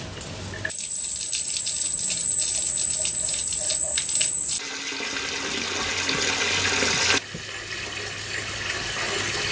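Water pouring from a hose pipe and splashing into the shallow water of a filling pool, in short cuts of differing loudness. From about a second in until about five seconds, a high, steady whine sits over the splashing.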